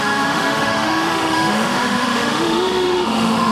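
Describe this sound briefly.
Several gas-engined RC race boats running, their engines revved over and over so the pitch keeps rising and falling, as they are launched and race across the water. Later the engines hold a steadier high pitch.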